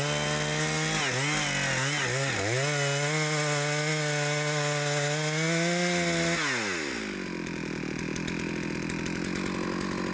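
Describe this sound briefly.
Stihl MS660 Magnum two-stroke chainsaw running at high revs and cutting wood.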